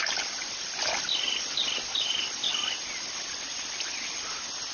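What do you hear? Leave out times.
Insects trilling in a steady, high-pitched drone.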